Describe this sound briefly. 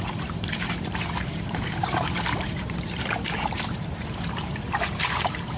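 Hands splashing and scooping muddy water in a shallow pit, with irregular splashes and sloshes.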